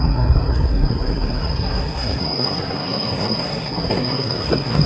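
Insects singing at night in one steady, unbroken high-pitched trill over a low outdoor rumble, with a few faint footsteps near the end.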